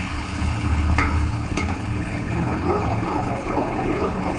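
Tomato purée sizzling in hot oil in a large aluminium pot while a spoon stirs it, with two light clicks of the spoon on the pot a little over a second in.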